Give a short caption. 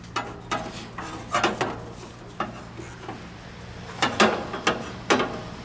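Gloved hands pressing an air conditioner's run capacitor back into its metal bracket, with scattered clicks and knocks on the sheet-metal casing.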